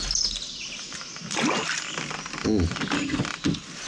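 Small birds chirping, with a sharp knock about one and a half seconds in and a few softer knocks and handling noises after it.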